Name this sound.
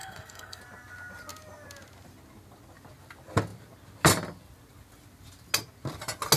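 rooster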